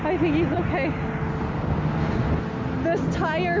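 Steady freeway traffic noise from passing cars and trucks, with a voice speaking briefly over it near the start and again near the end.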